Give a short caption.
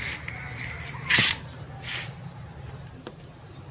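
A car's rear door being opened.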